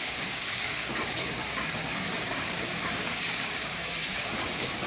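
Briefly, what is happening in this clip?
Automatic rotary cap assembly machine running: a steady, dense mechanical noise with no clear beat.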